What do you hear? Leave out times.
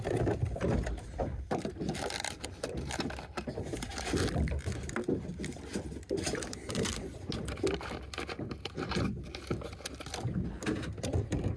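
Irregular light knocks, clicks and clatter of handling aboard a small fibreglass boat.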